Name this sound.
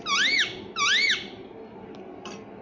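parrot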